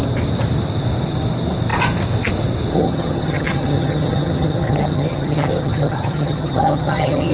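Steady low background hum with a few faint clicks about two to two and a half seconds in; a voice comes in near the end.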